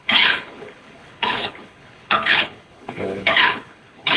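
A metal spatula scraping and stirring chopped vegetables in a wok, in short strokes about once a second.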